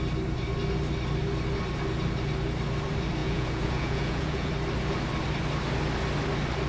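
Steady low rumble of a waterfall's rushing whitewater, with faint steady tones above it.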